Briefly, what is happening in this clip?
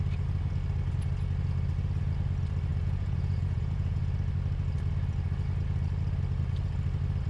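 Ventrac compact tractor's engine idling steadily, an even low-pitched hum that holds unchanged throughout.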